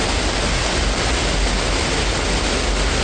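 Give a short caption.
Steady rain falling on the leaves and leaf-litter floor of a forest, an even hiss with the odd single drop standing out.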